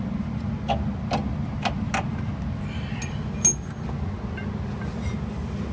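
Steel U-bolts clinking against the leaf-spring plate and axle as they are fitted by hand: a few light clicks, then a sharper ringing clink about three and a half seconds in. A steady low hum runs underneath.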